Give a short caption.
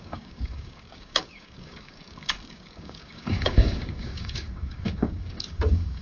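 Wind buffeting the camera's muffled microphone.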